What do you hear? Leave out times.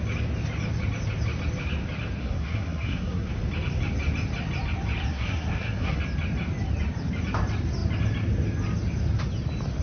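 Outdoor evening ambience: continuous rapid high chirping over a steady low rumble.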